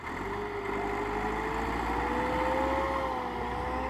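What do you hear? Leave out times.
Diesel engines of a wheeled excavator and a farm tractor running.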